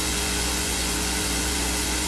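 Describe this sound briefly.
Steady hiss with a low hum and a few constant tones beneath it, never changing. This is electrical noise on the recording, and no speech comes through it.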